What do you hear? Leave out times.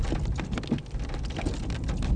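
Rain striking a vehicle's windshield in many quick drop hits over a steady low rumble.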